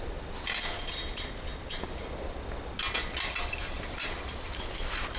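A scattering of sharp, light clicks and ticks, several in quick succession about two and a half seconds in, over a low steady rumble.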